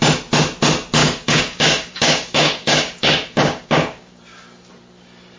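Claw hammer driving nails into a drywall ceiling panel overhead: a steady run of about thirteen sharp blows, roughly three a second. The blows stop about three and a half seconds in, leaving only a faint low hum.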